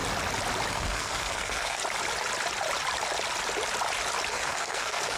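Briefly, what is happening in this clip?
River water flowing steadily, an even rushing sound.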